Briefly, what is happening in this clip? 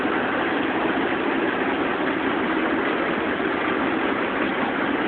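Steady, featureless background hiss of a room.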